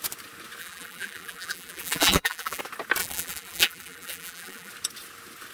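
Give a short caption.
Scattered soft clicks, taps and crinkles of hands pressing sticky butyl windshield sealing tape into the body channel of a 1969 Camaro and peeling its paper backing.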